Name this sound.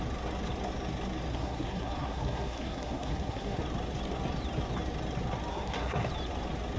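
engine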